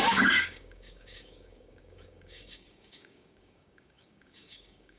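Anki Cozmo toy robot acting out a jump command: a loud short burst of sound at the start, then quieter clicks and whirs from its small motors and plastic body.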